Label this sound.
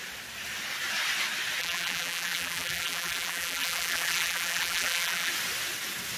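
rain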